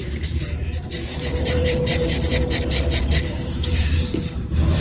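Hands rubbing and brushing over a HomePod mini's fabric mesh covering: a soft, irregular scratchy rubbing.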